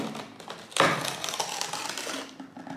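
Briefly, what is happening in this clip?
Cardboard protein-bar box being handled and its perforated dispenser flap torn open: a few taps and clicks.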